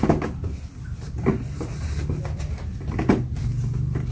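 Knocks and thumps of a monkey's hands and feet on a plastic stool as it climbs about on it, three louder knocks spread over a few seconds, with a steady low hum underneath.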